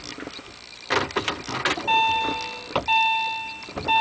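Clicks and key handling inside a Porsche 996's cabin, then the dashboard warning chime as the ignition is switched on: a steady tone repeating about once a second.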